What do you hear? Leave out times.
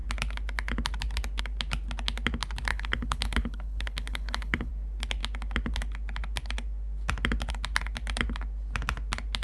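Fast typing on a Zuoer64 mechanical keyboard fitted with clicky Gray Wood switches.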